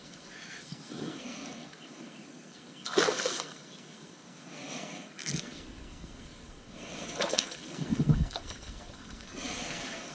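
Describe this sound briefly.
Water splashing and sloshing in irregular bursts as a hooked small smallmouth bass thrashes at the surface while being reeled in.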